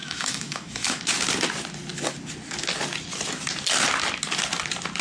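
Paper rustling and crinkling as a pile of old papers and cards is handled and sorted, a string of small crackles with one louder crinkle about four seconds in.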